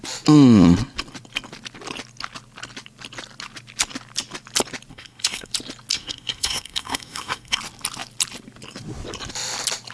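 A person chewing food close to the microphone. The mouth makes many small, irregular wet clicks as it works through a mouthful of cream jjamppong noodles. About half a second in there is a short hum that falls in pitch.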